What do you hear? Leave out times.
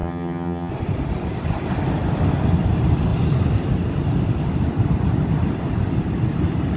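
Sea waves breaking and washing up onto a beach of rounded stones.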